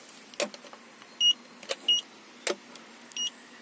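Handheld paint thickness gauge taking readings on a car's painted bodywork to check for repainting. Its probe clicks sharply against the metal three times, loudest about half a second in, and the gauge gives three short, high beeps as it registers readings.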